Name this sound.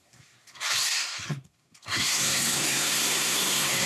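chainsaw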